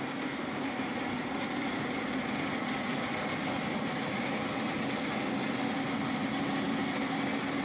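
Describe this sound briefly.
DoALL V-36 36-inch vertical bandsaw running with no workpiece.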